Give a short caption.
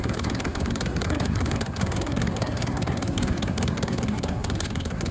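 Curtiss OX-5 water-cooled V8 aircraft engine running steadily and turning the propeller of a 1928 Command-Aire biplane.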